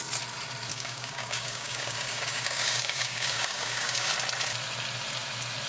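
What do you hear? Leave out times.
Napa cabbage sizzling in hot oil in a pot, a crackly hiss over a low steady hum.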